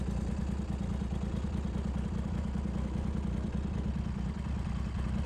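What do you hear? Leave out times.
A 1971 BSA Rocket III's three-cylinder engine idling steadily.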